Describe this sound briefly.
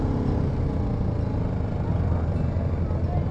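Motorcycle engine running steadily while riding slowly through city traffic, with the noise of the surrounding vehicles.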